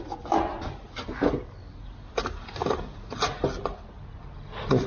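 Metal hand tools and bits being picked through and handled: scattered light clicks and clinks, the sharpest about half a second in.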